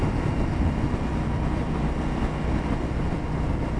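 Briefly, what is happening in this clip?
Indian FTR 1200's V-twin engine running at a steady cruising speed, mixed with wind and road noise on the motorcycle's camera microphone. There are no revs or gear changes.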